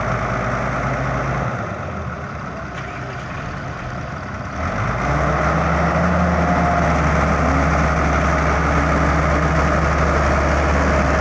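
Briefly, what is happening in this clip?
Diesel engine of a wheeled Hitachi excavator running steadily.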